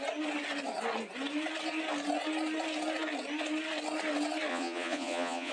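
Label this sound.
immersion blender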